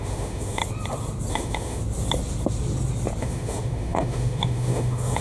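Rolling pin rolling and rubbing dough against a wooden chapati board, with light scattered clicks and knocks of the pin and hands on the board and one sharper knock about four seconds in.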